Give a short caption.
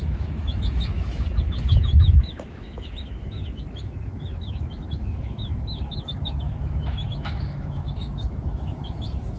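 Birds chirping in many quick, high notes, over a low rumble of wind on the microphone.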